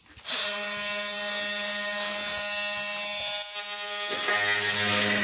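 Cordless oscillating multi-tool running as it cuts through wooden strapping on a wall frame. It is a steady buzz that starts about half a second in, breaks off briefly about four seconds in, then runs again with a deeper tone.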